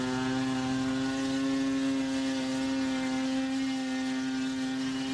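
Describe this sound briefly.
Quadcopter drone's electric motors and propellers buzzing steadily as it flies, a constant hum whose pitch wavers slightly.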